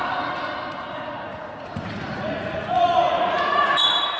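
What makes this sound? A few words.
crowd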